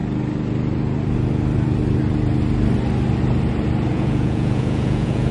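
An engine running steadily at an even speed, with a broad hiss of wind or movement over it that grows brighter about three and a half seconds in.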